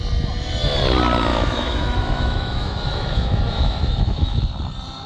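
Nitro-fuelled radio-controlled helicopter flying aerobatics overhead: its glow engine and rotors run at high speed, with the pitch swooping down about half a second in as it manoeuvres, over a steady low rumble.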